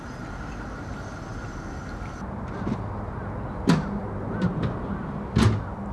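Two loud, sharp knocks about a second and a half apart, with a few smaller clicks around them, over a steady low hum.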